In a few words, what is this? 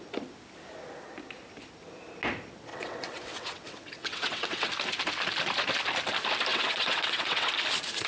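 paint cup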